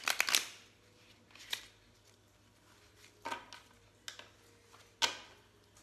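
A deck of tarot cards being shuffled by hand, the cards slapping together: a quick run of flicks at the start, then three single snaps spread a second or two apart.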